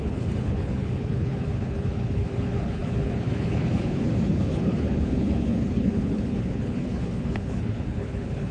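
1956 Chevrolet pickup's V8 engine idling steadily, heard from close by in the open engine bay.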